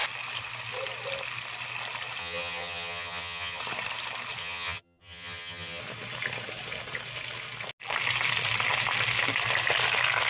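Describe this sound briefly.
Whole tilapia frying in hot oil in a pan.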